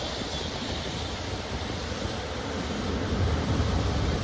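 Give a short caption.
Jet engines of an Airbus A350 (Rolls-Royce Trent XWB) running at taxi power: a steady rushing noise with a deep rumble underneath.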